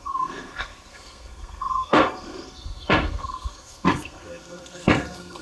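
Sharp knocks repeating about once a second, four in a row starting about two seconds in, with short faint chirps between them.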